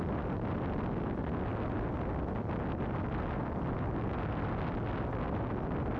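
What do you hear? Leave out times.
Kawasaki Vulcan 900's V-twin engine running steadily as the motorcycle rides along, mixed with heavy wind noise on the microphone.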